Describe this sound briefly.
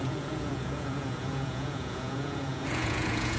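Steady low rumble of an airliner's engines and airflow heard from inside the cabin during descent and landing.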